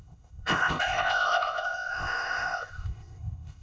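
A rooster crowing once, a call of about two seconds that starts just under a second in, its last part drawn out and falling away.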